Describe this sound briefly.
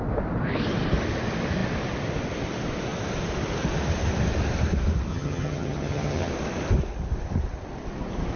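Small mountain brook rushing and splashing over boulders in a steady rush, with wind buffeting the microphone and adding a low rumble.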